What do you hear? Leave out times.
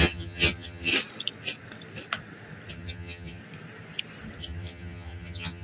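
Someone biting and chewing crunchy puffed wheat shrimp chips.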